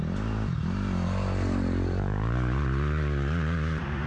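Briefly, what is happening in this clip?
Dirt bike engines revving hard on an enduro trail, pitch climbing and dropping over and over as the riders work the throttle and shift gears, with bikes passing close by.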